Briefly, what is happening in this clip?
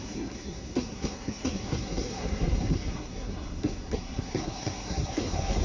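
Dutch double-deck DD-AR push-pull train with mDDM motor cars rolling into a station platform.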